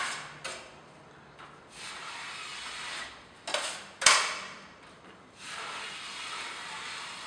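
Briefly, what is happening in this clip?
Drywall joint knife and trowel spreading wet joint compound along a flat joint: long rasping scrapes of steel blade over the mud and board.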